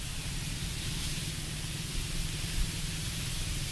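Steady hiss with a low rumble underneath: the background noise of the voice-over microphone, with no distinct event.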